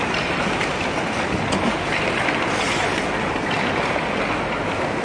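Steady noisy din of a busy ice rink during a skating drill: skate blades scraping the ice against the general hubbub of the surrounding hall, with a single click about two seconds in.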